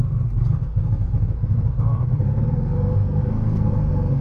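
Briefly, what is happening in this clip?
Turbocharged 1700 cc air-cooled engine of a 1979 VW Beetle, heard from inside the cabin, pulling hard under acceleration.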